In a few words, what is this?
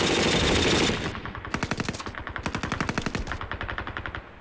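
machine gun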